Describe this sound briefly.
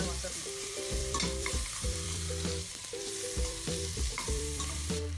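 Chopped onion, tomato and coriander stems sizzling in hot oil in a stainless steel pot, stirred with a metal slotted spoon that clicks and scrapes against the pot again and again. The masala is being sautéed down until soft.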